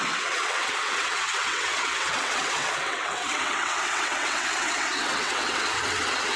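Steady, loud mechanical rattle and clatter from a stone-crushing plant with its conveyor belts running, with a faint low engine hum from a backhoe loader's diesel coming in near the end.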